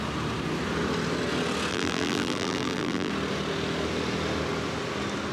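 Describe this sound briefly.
Busy city road traffic running steadily, with vehicle horns honking several times.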